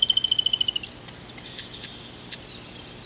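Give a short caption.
Wild birds calling.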